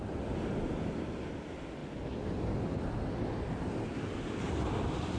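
Ocean surf washing up the beach, mixed with wind buffeting the microphone; the wash swells briefly near the end.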